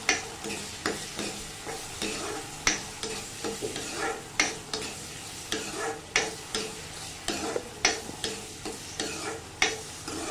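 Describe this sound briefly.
Chopped tomatoes and green chillies frying in oil in a steel kadhai, sizzling steadily as they cook down soft.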